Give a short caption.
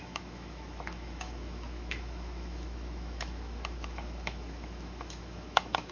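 Scattered small clicks and ticks of a precision screwdriver and fingertips working the screws and parts on an iPod Video's metal back plate, over a steady low hum.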